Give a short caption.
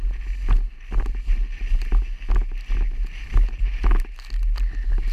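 Fanatic FreeWave windsurf board planing fast over chop: a steady rush of water and spray with irregular sharp slaps as the hull hits the waves, under a constant heavy rumble of wind on the microphone.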